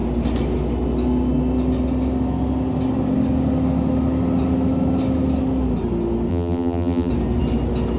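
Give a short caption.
Irisbus Citelis 18 articulated bus with its Iveco Cursor 8 natural-gas engine running, a steady droning tone with a few light clicks and rattles.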